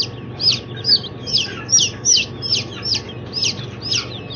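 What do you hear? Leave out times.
Newly hatched chicks peeping: short, high, falling peeps in quick succession.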